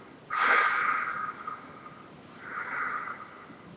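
A person breathing heavily, two rasping breaths, the first about half a second in, the second near three seconds.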